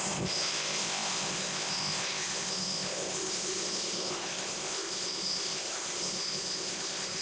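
XK X380 quadcopter's four brushless motors and propellers whining steadily in a low hover, the pitch wavering slightly as the motor speeds shift. One brief knock about half a second in.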